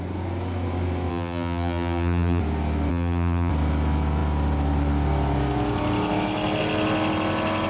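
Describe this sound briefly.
Ford Mustang LX Fox-body doing a burnout.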